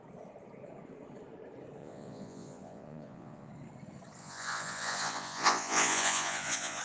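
Traxxas Slash 4x4 radio-controlled truck driving on a dirt track, a low steady run of motor and tyre noise. About four seconds in, a much louder rush with sharp crackles lasts about three seconds, then dies back down.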